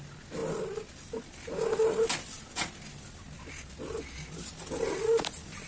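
Mating cats: short, low moaning calls repeated about once a second. A few sharp clicks break in, the loudest about five and a half seconds in.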